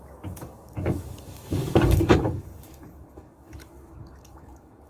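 Knocking and creaking from a small boat, with a louder knock and scrape about two seconds in and lighter knocks before it.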